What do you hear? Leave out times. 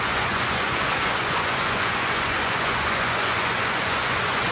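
Steady rain falling on a roof and on tree and banana leaves, heard from under the roof.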